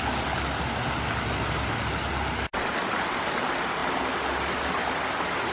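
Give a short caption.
Shallow creek water rushing steadily over rocks and riffles, a loud continuous wash.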